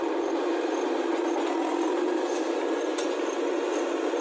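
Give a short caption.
JCB backhoe loader's diesel engine running steadily under load while the excavator arm digs a trench, with a few sharp knocks.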